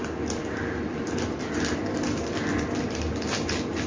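Plastic seasoning sachet crinkling and being tapped as powder is shaken out of it into an instant noodle cup: a run of small, irregular clicks and rustles.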